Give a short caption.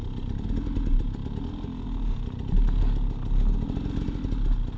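Dirt bike engine revving in short bursts at low speed, its pitch rising and falling.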